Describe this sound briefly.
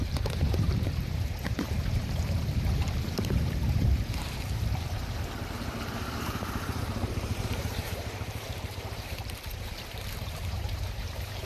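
Steady rush of water flowing through a concrete channel.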